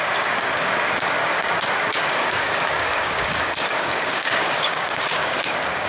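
Small wood fire of split kindling crackling, with sharp pops coming at irregular moments over a steady hiss.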